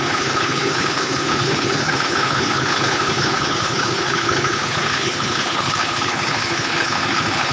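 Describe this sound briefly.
A dowel machine driven by a 10 HP diesel engine, running steadily while wooden strips are fed through its cutter heads and shaved into 19 mm broom-handle dowels.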